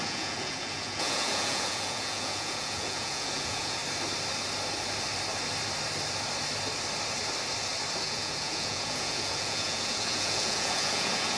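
Rushing floodwater of a swollen river: a steady, loud roar, louder and brighter from about a second in.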